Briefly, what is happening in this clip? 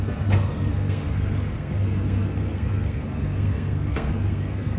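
Commercial front-loading washing machine on its drain stage: the motor hums steadily while the drum tumbles the wash.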